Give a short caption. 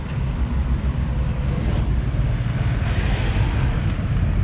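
Steady low rumble of city street traffic.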